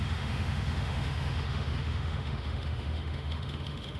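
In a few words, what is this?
car engine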